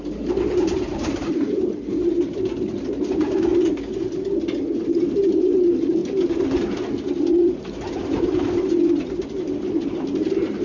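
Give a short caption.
A loft full of domestic racing pigeons cooing continuously, many birds overlapping into a steady low burbling chorus, typical of males courting during pairing season. Now and then a short flurry of wing flapping.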